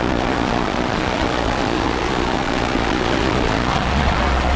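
Steady, loud rushing of water pouring through an enclosed body waterslide tube as a rider slides down it, heard close from inside the tube.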